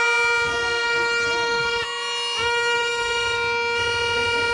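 A horn sounding in two long, steady blasts of one pitch, about two and a half seconds each, with a short break a little after two seconds in.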